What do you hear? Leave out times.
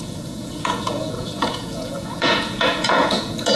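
Clinks and knocks of a small bowl or cup being handled and rinsed in a shampoo sink.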